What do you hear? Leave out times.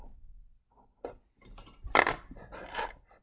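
Small pieces of rough Lightning Ridge opal clicking and scraping against each other and the plastic tray as fingers sort through them. A few separate clicks come first.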